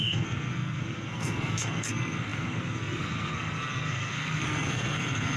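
Steady low engine drone of distant motor noise, slowly growing a little louder. A short, loud high-pitched chirp sounds right at the start, and three faint clicks come about one and a half seconds in.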